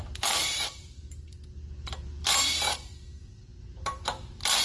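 Cordless impact wrench hammering in three short bursts about two seconds apart, running the bolts out of a Detroit DD15/DD13 diesel's water pump pulley while the free-spinning pulley is held by hand.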